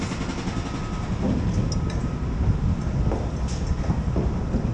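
A steady low rumbling noise with light knocks about every half second to a second, as of footsteps on a wooden deck while walking.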